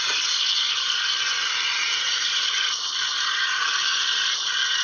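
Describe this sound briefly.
Steam wand of a De'Longhi ECP-series manual espresso machine frothing milk in a stainless steel pitcher, its tip just below the milk surface to draw in air for microfoam.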